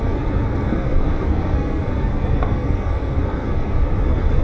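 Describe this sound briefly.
Interior cab sound of a Scania S520 truck on the move: the V8 diesel engine and road noise run steadily, swelling and easing a few times as the truck slows for and turns at a roundabout.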